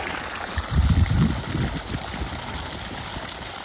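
Steady running, trickling water, with a brief low rumble about a second in.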